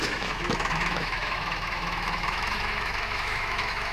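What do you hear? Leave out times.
Farm tractor's diesel engine running steadily while pulling a tine cultivator through dry ploughed soil.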